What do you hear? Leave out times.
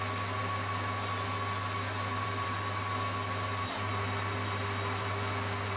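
Metal lathe running steadily with a large faceplate and fixture spinning.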